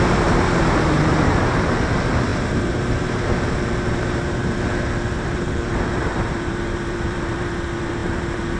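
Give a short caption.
Electric model plane's motor and propeller, heard from a camera on board, running steadily with wind rushing past the microphone.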